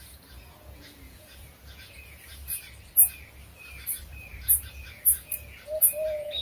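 Comb strokes through long hair: short, sharp, high-pitched swishes about twice a second, starting about three seconds in. Birds chirp in the background, and a low held call joins near the end.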